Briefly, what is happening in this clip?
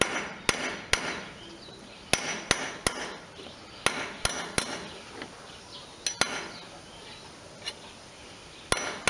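Claw hammer tapping a thin steel rod laid on a sledgehammer head used as an anvil, metal on metal, bending the rod round into a ring a little at a time.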